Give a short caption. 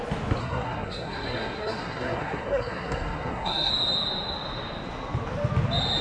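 Indoor volleyball match in a large echoing hall: background chatter and scattered ball hits. A series of short, high, steady-pitched squeals comes through.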